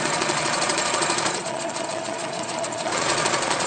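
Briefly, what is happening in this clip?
Singer Confidence sewing machine running while stitching fabric scraps.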